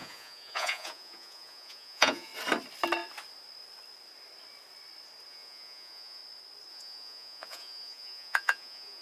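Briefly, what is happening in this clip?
A steady high-pitched insect trill, such as a cricket's, runs without a break. Over it come scattered sharp clicks and knocks.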